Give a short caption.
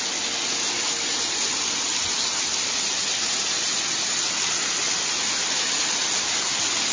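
A small waterfall close by, splashing down a rock face onto the rocks below in a steady rush of falling water.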